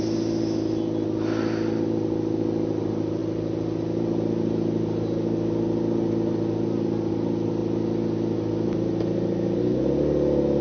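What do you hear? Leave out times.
Motorcycle engine idling steadily.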